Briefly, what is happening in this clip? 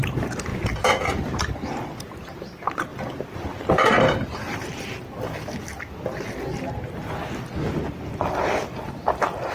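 Close-up chewing and wet mouth smacking from a man eating rice and chicken curry by hand, with many small clicks.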